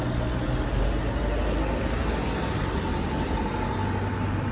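Steady road traffic noise, a low rumble under an even hiss, starting abruptly with the cut.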